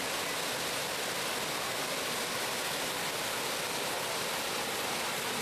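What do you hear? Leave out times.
Waterfall pouring into a pool: a loud, steady rush of falling water.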